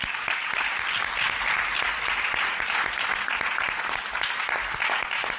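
Audience applause: many hands clapping steadily in a meeting room, starting suddenly, with some sharp, loud claps close to the microphone standing out above the rest.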